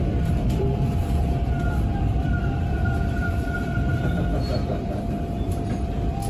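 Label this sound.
subway train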